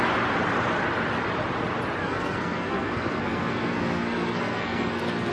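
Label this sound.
traffic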